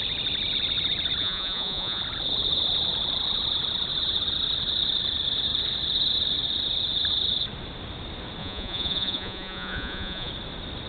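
Night insect chorus, crickets trilling steadily and densely, heard through a trail camera's band-limited microphone. The chorus cuts off abruptly about seven and a half seconds in, leaving quieter outdoor background with one short pulsed chirp.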